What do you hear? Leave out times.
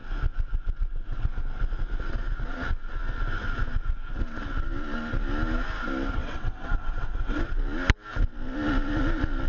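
Dirt bike engine, heard from a camera mounted on the bike, revving up and down again and again as the throttle is worked through a twisty trail, with a steady mechanical whine and rattle underneath.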